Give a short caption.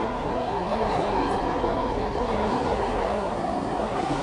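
New York City Subway F train pulling out of the station and picking up speed, its motors whining in a slowly rising pitch over the steady rumble of the cars rolling past.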